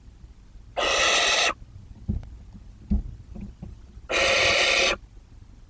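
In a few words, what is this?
barn owl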